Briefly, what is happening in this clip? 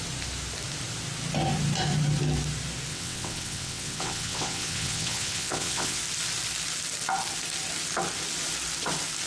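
Diced carrots and green beans sizzling in a nonstick frying pan as a spatula stirs them, with about ten short scrapes and taps of the spatula against the pan. The sizzle is the little water added for steaming cooking off.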